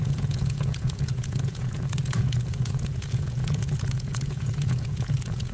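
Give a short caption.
Open fire burning, with frequent sharp crackles and pops over a steady low rumble.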